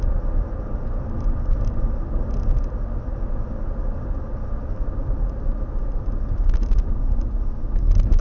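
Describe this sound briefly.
Car driving along a road: steady low road and engine rumble heard from inside the car, with scattered light clicks and rattles.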